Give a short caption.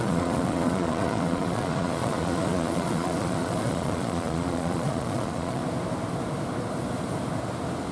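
Steady roar of rough surf, with the drone of the outrigger fishing boats' engines running beneath it. No single event stands out.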